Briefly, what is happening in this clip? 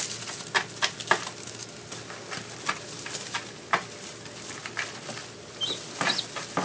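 Day-old guinea fowl keets moving about in straw bedding: scattered faint rustles and light taps.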